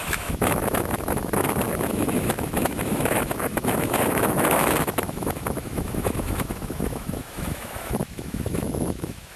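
Wind blowing across the camera's microphone, loud and uneven, starting suddenly about half a second in and dropping away just before the end.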